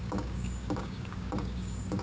Sveio, Norwegen - Norway, Kjekse, cottage, down spout
At a wooden cottage in the small bay Kjekse. The sound of water dripping down the down spout of the house.
international sound scapes - topographic field recordings and social ambiences